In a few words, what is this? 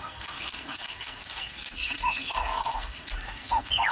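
bird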